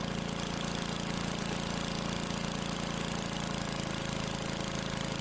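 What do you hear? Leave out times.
Magna Force gas-powered air compressor running on its 5 hp Briggs & Stratton single-cylinder engine, with a new carburetor pump diaphragm fitted.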